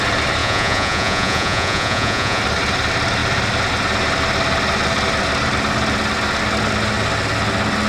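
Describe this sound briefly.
Engine of a motorised cricket pitch roller idling with a steady low hum.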